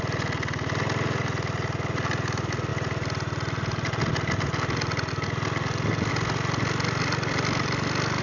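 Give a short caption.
Motorcycle engine running steadily while ridden along a dirt footpath.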